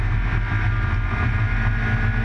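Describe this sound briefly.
Group A rally car's engine heard from inside the cockpit at racing speed, revving hard.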